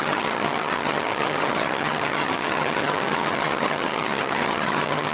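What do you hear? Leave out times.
Steady rain falling on grass and a muddy dirt track, an even hiss.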